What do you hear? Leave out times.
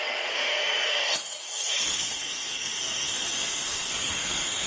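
CNC router spindle running at speed, its bit carving a relief into a wooden board.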